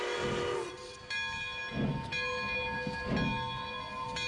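Pere Marquette 1225 steam locomotive's whistle sounds a chord of several notes and stops about half a second in. Then the locomotive's bell rings steadily over slow exhaust chuffs, about one every second and a half, as the engine moves forward at walking pace.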